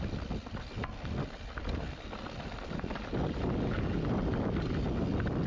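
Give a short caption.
Mountain bike rolling fast down a dirt and gravel trail: wind buffeting the microphone over tyre noise on the gravel and the bike's chain and parts rattling over bumps.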